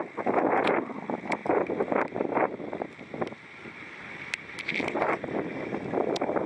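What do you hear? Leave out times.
Wind gusting on a camera microphone moving at cycling speed, over the hiss of bicycle tyres on wet asphalt, with scattered sharp ticks.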